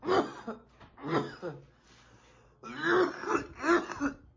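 A man coughing and clearing his throat in a string of about five coughs roughly a second apart, the reaction to a deep pull from a disposable cannabis-wax vape.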